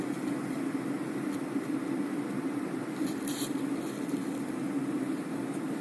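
Airliner cabin noise in cruise flight: a steady, even roar of engines and airflow heard from a window seat, with a short rustle about three seconds in.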